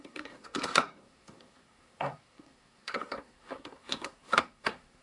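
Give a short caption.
Irregular sharp clicks and taps of a screwdriver working screws and plastic parts of a Philips espresso machine being taken apart.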